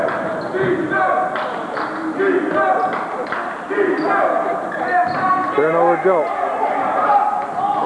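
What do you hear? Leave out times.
Many voices talking at once in a gymnasium, with a basketball bouncing on the hardwood court during play.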